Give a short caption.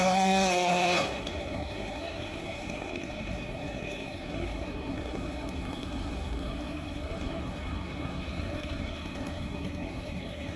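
Chainsaw running.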